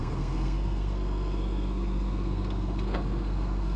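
Fishing boat's engine running steadily with a low hum, a couple of faint clicks over it near the end.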